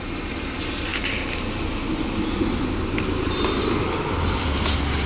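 A low steady hum with a few light clicks of wire terminals being handled on a tractor's light switch.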